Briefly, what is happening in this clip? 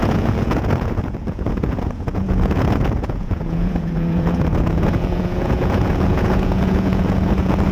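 A front-wheel-drive dirt track race car's engine, heard from inside the cockpit, running hard down the straights.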